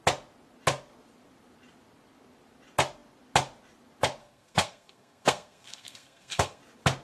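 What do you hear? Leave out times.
A rubber mallet repeatedly striking wet acrylic paint on a canvas panel laid flat on a table.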